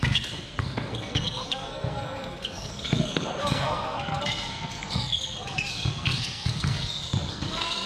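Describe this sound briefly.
A basketball bouncing on a hardwood court again and again in a large, echoing sports hall, with players' voices calling and a few short high squeaks.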